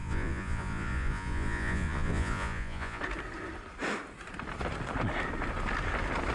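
Downhill mountain bike riding fast down a dirt trail: tyres rolling and crunching over loose dirt and stones, with scattered clicks and rattles from the bike over bumps and one sharper knock about four seconds in. Wind rumbles steadily on the microphone throughout.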